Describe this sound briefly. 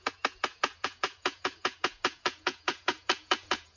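Chopping with a blade.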